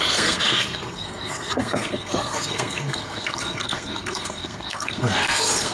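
Close-up eating sounds from tearing into a braised beef rib in tomato sauce by hand: wet chewing and scattered lip smacks, with sucking sounds at the start and again near the end as meat and sauce are sucked off the bone and fingers.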